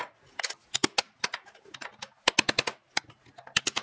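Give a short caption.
Small hammer tapping a wooden block to drive wooden handle scales down onto a cleaver's tang, in about eight quick bursts of light, sharp taps with short pauses between.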